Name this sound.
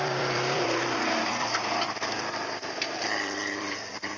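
car engine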